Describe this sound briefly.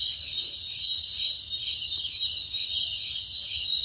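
A steady, high-pitched chorus of night insects chirring, with a fast pulsing texture.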